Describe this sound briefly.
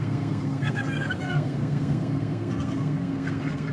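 Steady low machine hum.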